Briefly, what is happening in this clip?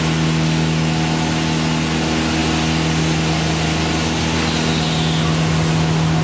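Overhead crane carrying a large steel dry-cast form, its motors giving a steady low hum with a strong single pitch over general plant hiss.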